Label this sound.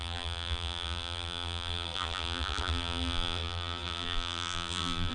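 ambience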